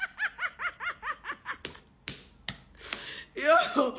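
A woman laughing in a quick run of about eight short "ha"s, then three sharp taps, and a louder breathy laugh near the end.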